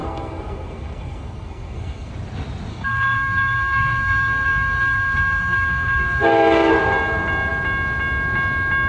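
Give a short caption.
Diesel locomotive air horns blowing chords: first a short blast.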